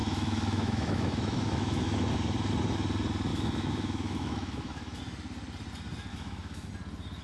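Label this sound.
motorcycle engine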